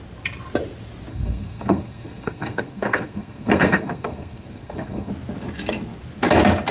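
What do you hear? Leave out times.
Plastic clicks and knocks of a Bruder toy garbage truck's side-loader arm being worked by hand to lift a toy bin.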